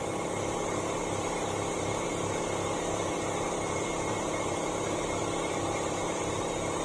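Compressed-air spraying gear for underbody Stone Guard running: a steady hiss with a hum, and a low throb pulsing about twice a second.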